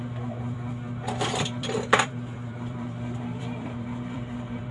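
About a second in, small hard kitchen items are handled at the counter: a second of jangling clinks that ends in one sharp knock. A steady low hum runs underneath.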